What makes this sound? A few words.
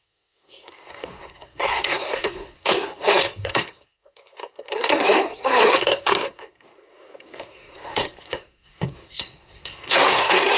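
fingerboard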